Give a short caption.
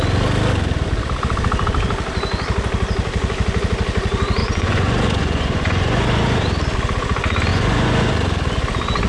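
Small motor scooter engine running steadily at low riding speed, with tyre and wind noise as it rides through shallow muddy water.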